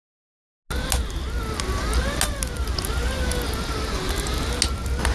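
Wood fire burning in a brick bread oven: a low rumble with three sharp crackling pops, and a faint wavering tone underneath.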